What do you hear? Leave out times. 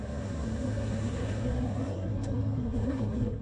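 Tow truck engine running steadily while driving, with road noise.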